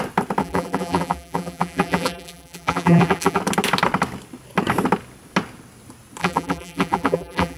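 Plastic housing of a JBL GO 2 portable speaker clicking and creaking as gloved hands press and work it to push out the inner assembly: clusters of sharp clicks and taps, the loudest near the end.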